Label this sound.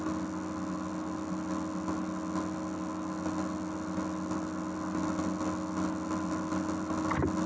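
electrical hum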